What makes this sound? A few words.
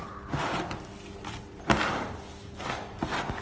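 dough kneading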